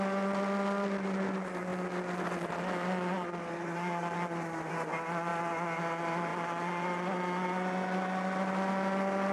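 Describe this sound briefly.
Two-stroke racing kart engine heard onboard at racing speed.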